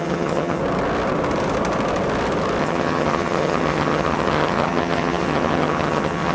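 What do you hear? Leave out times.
A pack of vintage Lambretta scooters' two-stroke engines running together while riding, heard from one of the scooters: a steady, loud buzz of several engines at slightly different, wavering pitches. Wind rumbles on the microphone.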